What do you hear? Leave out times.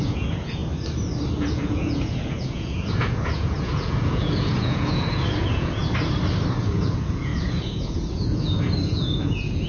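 Small birds chirping and twittering in short calls and falling notes, over a steady low background rumble.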